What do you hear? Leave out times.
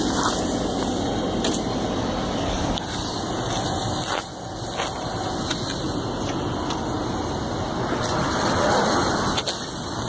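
Fire engine running steadily while it pumps water into charged fire hose. Scattered short knocks are heard over it.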